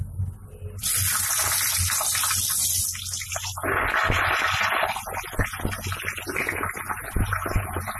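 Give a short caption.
Steamed elephant apple pieces dropped into hot mustard oil in a karahi: a steady hiss.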